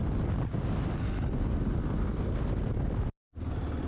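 Hero XPulse 200's single-cylinder engine running under way, mixed with heavy wind buffeting on the microphone. The sound cuts out briefly about three seconds in, then the engine carries on at a slower pace.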